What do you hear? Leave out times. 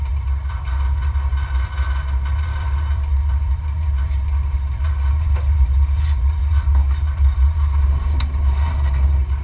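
Off-road 4x4's engine idling steadily, picked up by a camera under the chassis, with a few light clatters from the vehicle.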